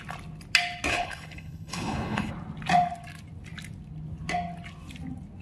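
Metal spoon stirring soft boiled kidney beans in a pressure cooker: wet squelching, with the spoon knocking against the side of the pot about four times, each knock ringing briefly.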